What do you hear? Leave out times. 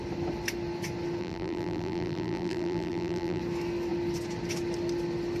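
Jet airliner cabin noise during the landing rollout: the engines and airflow make a steady drone with a strong hum as the plane slows on the runway, its wing spoilers raised. A scattered few light clicks and rattles come from the cabin.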